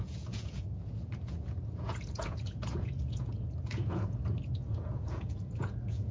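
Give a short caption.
A bucket-moulded cake of dry red dirt being crumbled and squeezed by hand into a basin of water: irregular drips, small splashes and wet squishing, with sharp crumbly ticks as pieces break off.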